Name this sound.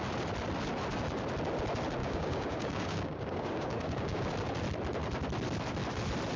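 wind noise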